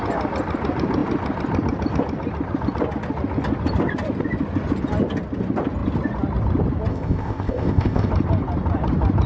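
Tractor engine running steadily with a rapid, even beat as it tows a loaded passenger trailer along a bumpy dirt road.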